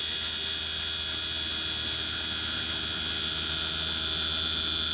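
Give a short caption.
Tormach PCNC 770 CNC mill's spindle and end mill cutting a steel plate: a steady machining noise.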